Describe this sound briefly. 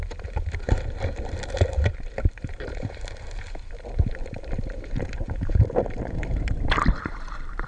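Shallow sea water sloshing and gurgling close to the microphone.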